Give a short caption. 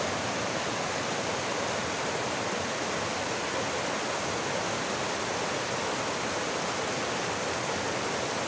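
Fast mountain stream rushing over boulders and small cascades: a steady, unbroken rush of water.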